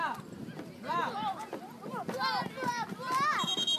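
Spectators and players shouting during a football play, then a referee's whistle blows one steady high note near the end, signalling the play dead.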